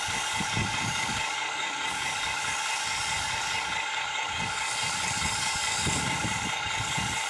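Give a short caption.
Radio-controlled scale hydraulic excavator digging mud: a steady, high mechanical whine from its pump and motors, with lower rumbles coming and going as the arm moves.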